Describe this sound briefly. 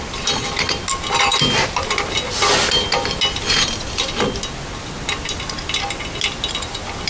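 Small steel drum-brake parts clicking and rattling against the backing plate as a hold-down pin and bracket are worked into place on a brake shoe by hand. The clicks come irregularly.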